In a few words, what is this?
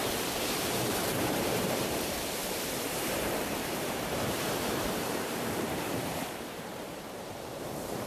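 waves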